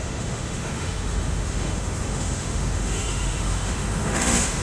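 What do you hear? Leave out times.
Passenger train coaches rolling past close by.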